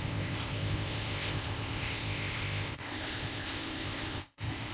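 Steady hissing sizzle of green chillies and long beans frying in spice paste in a wok, broken by short gaps about two and a half seconds in and near the end.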